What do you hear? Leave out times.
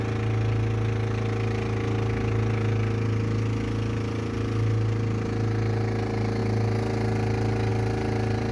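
Engine of a motorized outrigger fishing boat (bangka) running steadily under way, a constant low drone that holds an even pitch throughout.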